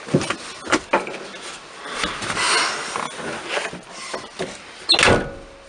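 Hand work on a car's steering column: a few light clicks and knocks with scraping and rustling as plastic and metal parts are handled and fitted, then one loud knock about five seconds in.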